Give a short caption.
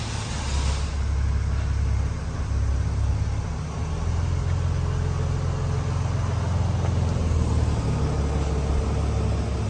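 Car engine idling, a steady low rumble.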